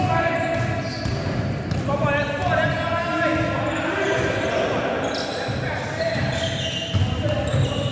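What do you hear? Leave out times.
Basketball bouncing on a hardwood gym floor during play, mixed with players' voices and calls, all echoing in a large indoor hall.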